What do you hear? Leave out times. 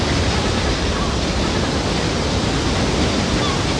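Steady coastal wind and surf noise with a few short, falling bird calls.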